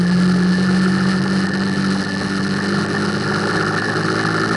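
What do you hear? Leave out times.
Motorcycle engine running steadily at cruising speed, heard from the rider's seat with road and wind noise.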